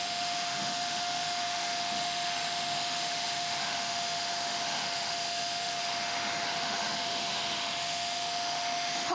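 Hoover Air Lift Lite bagless upright vacuum running, drawing air through its hose and pet hair brush tool as it sucks crumbs off a carpet. It makes a steady rush of air with a steady high whine over it.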